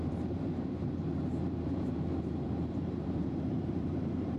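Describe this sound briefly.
Steady cabin drone of a Boeing 737-800 in flight, heard from inside the cabin over the wing: its CFM56-7B turbofan engines and the rushing airflow make an even low rumble and hum that stays level, with no change in pitch.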